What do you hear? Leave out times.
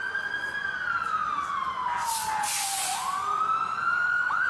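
Several emergency vehicle sirens sounding together: one wails in a slow rise and fall while another holds a steady high tone.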